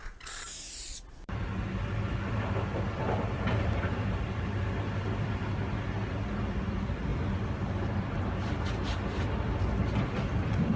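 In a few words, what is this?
spray can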